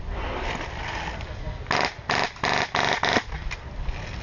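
HPA-powered CYMA RPK airsoft gun with a Wolverine Inferno Gen 2 engine firing five short full-auto bursts in quick succession, each a rapid rattle of shots.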